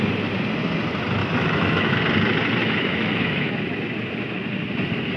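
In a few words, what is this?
airport noise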